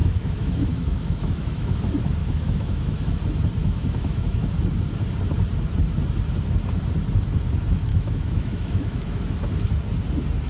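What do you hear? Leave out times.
Heavy rain on a car driving on a wet freeway, heard from inside the cabin: a steady low rumble of tyres and wind under the hiss of the rain.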